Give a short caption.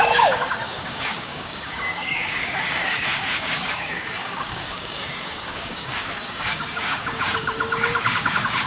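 Nature soundscape of assorted birds chirping and whistling over a steady, high, pulsing insect trill.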